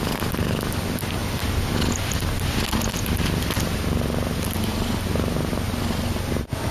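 Domestic cat purring quietly and steadily, close to the microphone, with a few small clicks over it; the sound drops out for an instant a little before the end.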